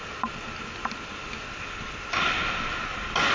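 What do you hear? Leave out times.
Pool water lapping and splashing against a camera held at the water's surface, with scattered sharp drips and slaps and two longer bursts of splashing.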